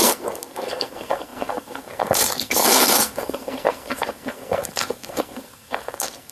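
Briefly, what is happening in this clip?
Close-miked eating of spicy fire noodles.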